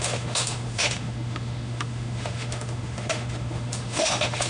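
Clear plastic blister package holding a stainless steel sink strainer, handled in the hand: scattered clicks and crinkles of plastic, with a cluster of them near the end, over a steady low hum.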